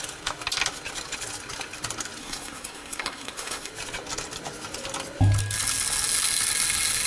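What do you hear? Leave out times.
Spray bottle spritzed and a rag wiping down the planer's plastic cover: a run of short clicks, squirts and rustles.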